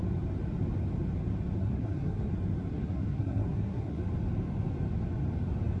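Steady low rumble of a car driving on the road: tyre and engine noise heard from inside the cabin.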